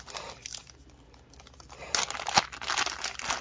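Small clear plastic bag of beads crinkling as it is handled, in a short spell at the start and again for about two seconds from just past one and a half seconds in.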